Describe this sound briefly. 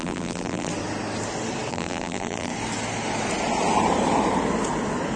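Road traffic on a town street: cars and pickup trucks driving past.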